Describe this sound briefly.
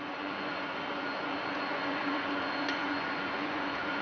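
Boeing 747-400's four jet engines at taxi power.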